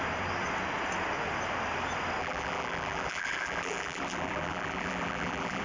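A Japanese longbow (yumi) is loosed: a sharp string twang with a brief ringing tone (tsurune) about three seconds in, then a second short crack about half a second later as the arrow strikes the target, a hit.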